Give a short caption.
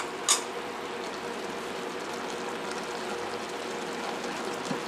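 Pork hock braise in soy-based sauce simmering in a stainless steel pot, a steady bubbling sizzle over a faint steady hum. A metal spoon clinks against the pot several times in the first two-thirds as banana blossom is stirred in.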